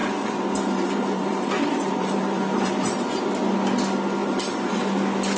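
Scattered light metallic clinks and taps as bolts, fittings and hands work against the steel frame of a printer stand being assembled, over a steady hum.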